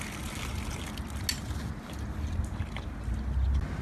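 An elk calf slurping water from the running stream of a yard hydrant, over a steady low rumble, with one sharp click about one and a half seconds in.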